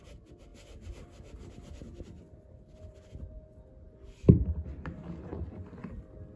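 Sifted cake flour and sugar sliding out of a plastic bowl onto whipped egg whites with a faint rustle. A single sharp knock comes about two-thirds of the way in, followed by light scraping in the mixing bowl.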